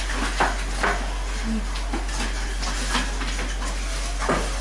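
A steady low electrical hum with a few short, sharp taps of hands meeting while signing. The loudest tap comes near the end.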